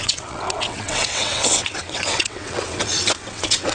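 Eating sounds: chewing and lip-smacking with many small wet clicks, and fingers squishing and scraping rice and meat on plates.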